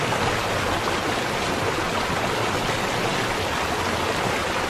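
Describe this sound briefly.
Shallow, fast river rushing over stones: a steady, even rush of water that does not change.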